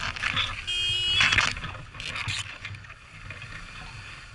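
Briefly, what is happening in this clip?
Tall pampas grass brushing and scraping against a helmet-mounted camera in uneven rustling bursts as the rider pushes through the stalks.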